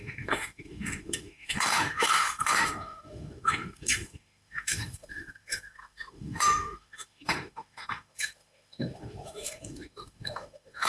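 Steel bowls and pots clinking and knocking as pakhala is eaten by hand, with a few sharp ringing clinks among softer scrapes and chewing.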